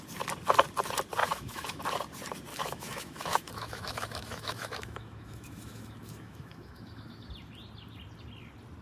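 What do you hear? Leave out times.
A wooden stick whisk beating eggs in a wooden bowl.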